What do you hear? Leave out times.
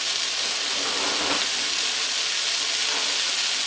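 Cauliflower florets frying in hot olive oil in a nonstick wok, a steady sizzling hiss.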